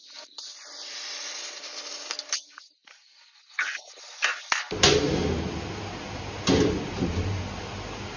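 Sheet steel plate handled and laid in place, with scattered light taps and scrapes. About four and a half seconds in, a louder steady noise with a low hum starts, with a couple of sharp knocks.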